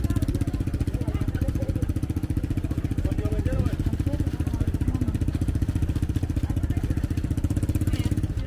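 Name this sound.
engine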